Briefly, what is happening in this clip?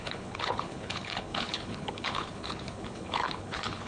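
Small camera mounts in plastic bags being handled and packed back among cardboard boxes: scattered light clicks, taps and crinkling of plastic.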